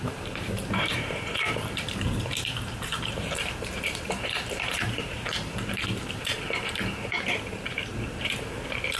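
Fork and knife cutting through saucy lasagna and knocking against the baking pan: a run of short, wet clicks and taps, roughly one a second.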